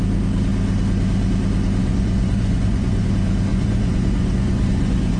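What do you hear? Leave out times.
1974 Ford F-100's 390 V8 cold-started at about −2 °C: a few clicks.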